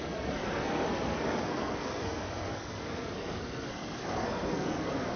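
Thunderstorm ambience: a steady hiss with a low rumble that swells twice, about a second in and again near the end.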